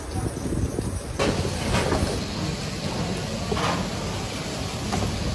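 Commercial kitchen background noise: a steady hiss and rumble whose character changes abruptly about one and a half seconds in, with a couple of brief clatters.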